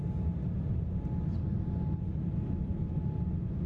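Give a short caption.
Steady low rumble of a Boeing 787-9 airliner's cabin as the plane rolls along the ground, with a faint steady whine above it.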